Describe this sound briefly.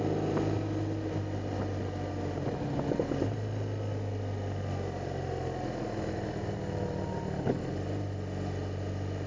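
BMW R 1200 GS's flat-twin boxer engine running under way, its pitch slowly rising and falling with the throttle through the bends.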